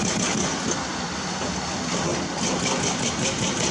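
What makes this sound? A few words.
excavator engine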